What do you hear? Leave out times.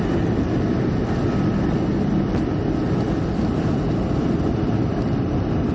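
Boeing 737-500's CFM56 turbofans at takeoff power, heard inside the cabin over the wing during the takeoff roll: a loud, steady, deep roar with a faint high whine on top.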